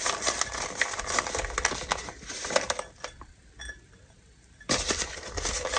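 Raisins shaken out of a cardboard canister into a glass bowl: a dense run of small taps and rustles that breaks off about two and a half seconds in and starts again for about a second near the end.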